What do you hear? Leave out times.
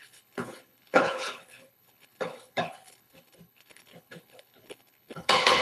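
Spatula scraping and knocking against a large pan while stirring fried rice: a string of irregular scrapes and clacks.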